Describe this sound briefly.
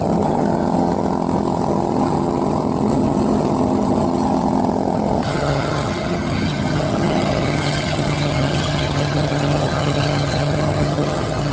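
Road traffic on a hill road: vehicle engines running steadily, with a Hino 500 truck's diesel engine and passing cars and motorcycles.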